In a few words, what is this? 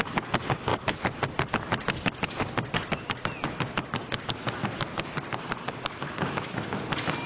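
horse hooves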